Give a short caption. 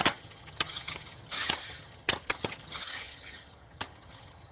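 Long-handled plastic olive rake combing through an olive tree's branches.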